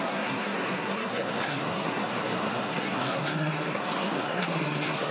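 Spinning machine turning a metal pressure-cooker part against a roller wheel: a steady running noise, with a low hum that grows stronger about three and a half seconds in.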